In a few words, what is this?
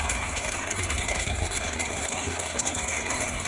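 rain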